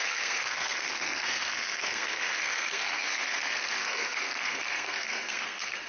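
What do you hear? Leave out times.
Audience applauding in a sports hall.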